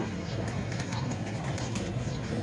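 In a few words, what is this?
voices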